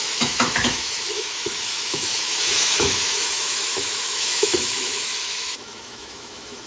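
Loud sizzling and hissing from a splash of water hitting hot oil and ginger-garlic-tomato spice paste in a pot, added so the masala doesn't burn. A wooden spoon stirs and knocks against the pot several times. The sizzle stops abruptly about five and a half seconds in.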